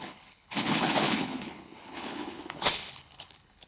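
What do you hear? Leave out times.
Hands squeezing, pulling and kneading foam-bead slime (floam), giving irregular crackles, squelches and pops.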